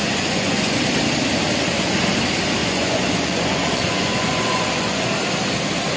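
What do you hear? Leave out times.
Diesel engine of a large intercity coach running steadily at close range, a continuous rumble with a whooshing edge.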